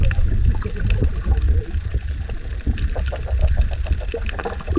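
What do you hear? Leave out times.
Underwater sound from a submerged camera.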